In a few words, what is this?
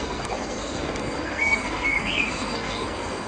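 birds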